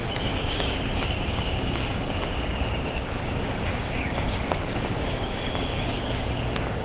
United States Minor Outlying Islands - Laysan albatross soundscape ...
Sand Island ... Midway Atoll ... laysan albatross soundscape ... open lavalier mics ... birds ... laysan albatross eh eh eh calls are usually made by birds on the nest ... though they may not be ... as the area is now covered with chicks ... bonin petrels ... white terns ... background noise ...